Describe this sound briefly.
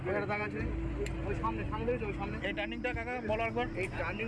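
A man talking over the steady low drone of a boat's engine running.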